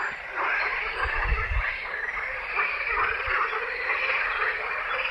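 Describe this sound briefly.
A dense chorus of many frogs croaking at once, the calls overlapping without a break.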